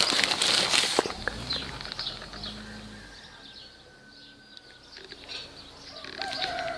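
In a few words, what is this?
plastic bag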